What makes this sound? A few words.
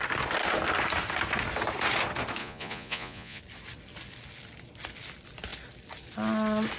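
packaging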